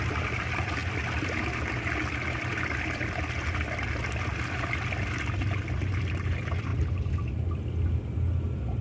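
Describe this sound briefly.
1997 American Standard Cadet 2 toilet flushing. A few clicks of the trip lever come first.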